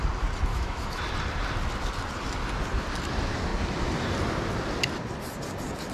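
Wind buffeting the microphone with a low rumble, over the wash of sea surf on the rocks; a single sharp click about four and a half seconds in.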